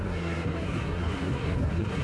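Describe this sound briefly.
Steady wind rumble on the microphone of a camera mounted on a moving bicycle.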